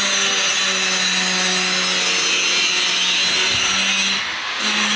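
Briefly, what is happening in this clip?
Electric angle grinder running under load on metal, a steady high whine with a few brief dips where the disc comes off the work.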